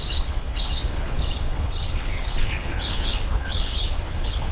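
Bird chirping in short high notes, repeated about two to three times a second, over a steady low rumble of outdoor background noise.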